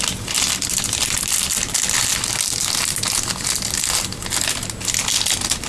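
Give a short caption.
Small clear plastic parts bags crinkling faintly in the hands as they are turned over and handled, with many short irregular crackles.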